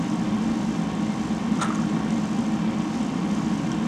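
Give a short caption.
Steady low background hum.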